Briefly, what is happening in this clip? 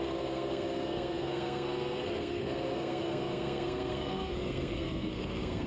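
Onboard sound of a racing motorcycle at speed, with wind noise across the microphone.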